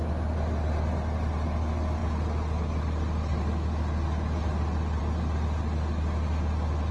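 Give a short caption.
Titan Tornado light aircraft's engine and propeller running steadily on the ground, a loud, even drone.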